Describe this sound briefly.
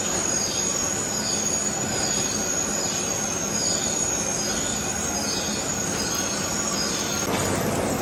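Engine lathe running and turning a large steel shaft, the cutting tool scraping steadily along the steel.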